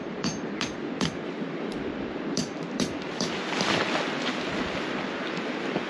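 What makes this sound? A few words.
knocking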